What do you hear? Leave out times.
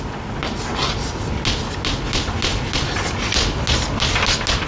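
Chalk writing on a blackboard.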